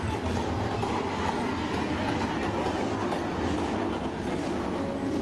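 Engines of a column of big touring motorcycles and V-twin-style cruisers running at walking pace, a steady low pulsing rumble. A held tone sounds briefly near the end.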